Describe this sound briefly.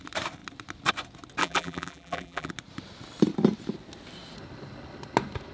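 Scattered light clicks and knocks of utensils and tableware being handled during a meal.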